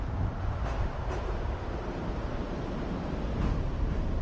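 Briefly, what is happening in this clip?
Car driving along.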